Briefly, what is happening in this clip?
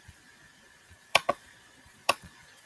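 Irregular clicking from working the computer's input devices: five sharp clicks with many softer ticks between them, over a faint steady high-pitched whine.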